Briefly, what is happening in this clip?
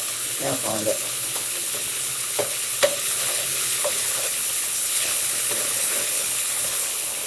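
Food frying and sizzling in a pan, with scattered clicks and scrapes of a utensil stirring it, under a low steady hum.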